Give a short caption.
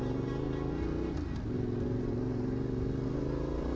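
Yamaha Ténéré 700's parallel-twin engine running under way, its pitch rising and falling again and again with the throttle, over a steady rush of wind and road noise.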